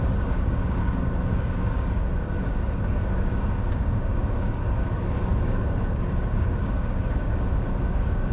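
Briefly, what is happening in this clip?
Volvo semi truck driving at a steady pace: a low, even engine drone with road and tyre noise and a faint steady high whine.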